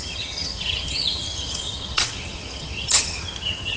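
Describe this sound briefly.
Songbirds chirping and singing in repeated short high phrases, with a few sharp clicks in between.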